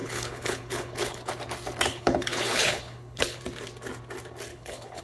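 A USS Enterprise–shaped rolling pizza cutter being run through a baked pizza, making scratchy slicing strokes with small clicks. The longest stroke comes about two and a half seconds in.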